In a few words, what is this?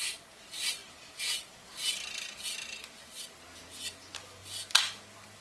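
rake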